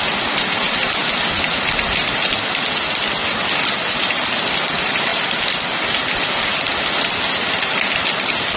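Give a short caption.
Rain falling steadily on a flooded brick-paved street: a dense, even hiss of drops splashing on standing water.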